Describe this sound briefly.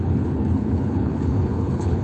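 Steady low engine and tyre noise of a moving car, heard inside its cabin.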